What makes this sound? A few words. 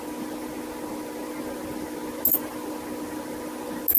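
computer mouse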